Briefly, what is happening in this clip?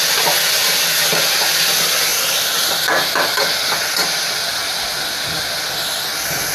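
Chopped onions, tomatoes and green chillies sizzling in hot oil in a pressure cooker, the sizzle slowly dying down.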